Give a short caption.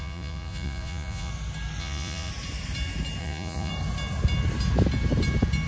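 Railroad crossing bell ringing rapidly over the low rumble of an approaching diesel locomotive, which grows louder.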